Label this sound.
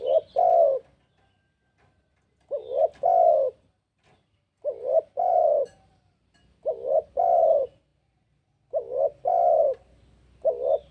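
dove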